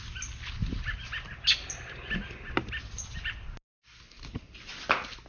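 Small birds chirping in short repeated notes over a low rumble. The sound cuts out briefly a little under four seconds in, then comes back quieter with a couple of sharp knocks.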